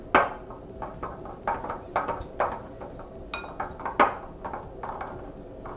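Silicone spatula scraping and pressing stiff craquelin dough around a glass mixing bowl, gathering it into a ball: a dozen or so irregular scrapes and knocks against the glass, with one brief ringing clink about two-thirds of the way through.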